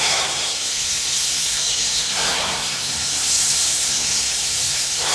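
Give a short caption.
Narrow-gauge steam tank locomotive 6A standing with steam hissing.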